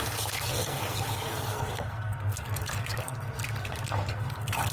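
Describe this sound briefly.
Kitchen tap running into a stainless steel bowl of sliced bok choy while a hand tosses and rinses the wet leaves, giving irregular splashes over the steady flow.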